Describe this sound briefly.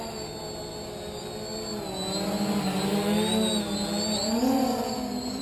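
SKY-Hero Little Spyder quadcopter on 4S power, its four Cobra 2217 950kv brushless motors with 10x4.5 propellers buzzing, pitch wavering up and down with throttle changes.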